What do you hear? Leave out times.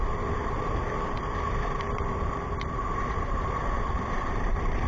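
Motor scooter's engine running steadily while riding, with continuous road and wind noise and a faint steady hum.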